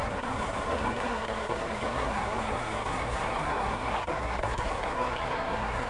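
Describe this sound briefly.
Scania OmniCity single-deck bus heard from inside the passenger saloon while driving at speed. A steady engine and road drone runs throughout.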